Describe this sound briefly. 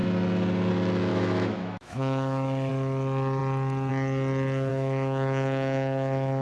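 Hapag-Lloyd ships' horns sounding long, steady blasts one after another.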